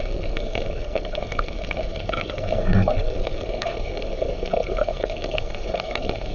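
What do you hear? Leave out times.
Underwater sound picked up by a submerged camera: a steady muffled wash of moving water.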